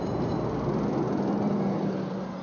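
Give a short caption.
Vintage 'Muki' motor freight tram car running along the rails, its wheels rumbling with a steady motor whine.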